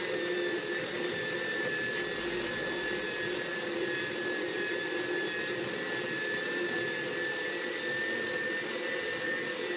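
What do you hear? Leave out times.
Handheld electric belt sander running steadily against a wooden slab tabletop, its motor giving a constant whine.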